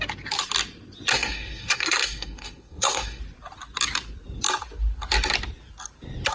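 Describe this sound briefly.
Rattling antlers.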